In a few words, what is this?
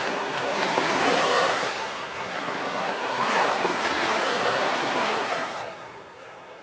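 waves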